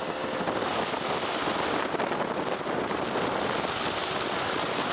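Small motorboat running at speed on its outboard motor: a steady, loud rush of engine, water and wind on the microphone.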